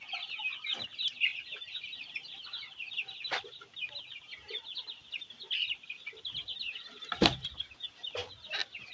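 A flock of 21-day-old chicks peeping steadily and faintly: a dense chorus of short, high, falling chirps. Two knocks break in, about three and a half and seven and a half seconds in.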